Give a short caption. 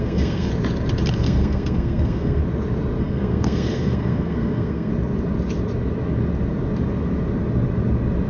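Steady low road and engine rumble of a car being driven, heard from inside the cabin. A few brief sharp noises cut through it.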